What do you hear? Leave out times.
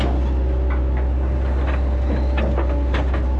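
Hitachi Zaxis 110 excavator running steadily under load. A pitched hydraulic whine comes and goes as the boom and bucket move, with scattered clunks and rattles from the machine.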